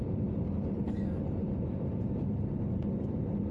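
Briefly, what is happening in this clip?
Steady low rumble of a moving vehicle heard from inside, with a few faint ticks.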